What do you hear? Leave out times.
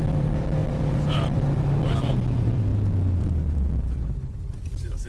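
Car engine heard from inside the cabin, its pitch climbing and falling again and again as the car speeds up and eases off.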